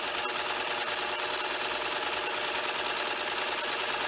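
Serger (overlock machine) running steadily at speed, sewing a rolled-hem thread chain over fishing line, with a fast, even stitching rhythm.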